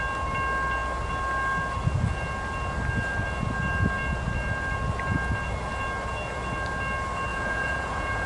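Railroad crossing warning bell ringing steadily, heard as a set of steady high tones, over a low rumble.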